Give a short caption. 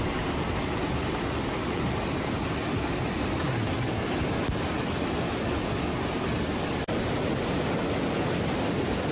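Steady hiss of heavy rain and rushing floodwater.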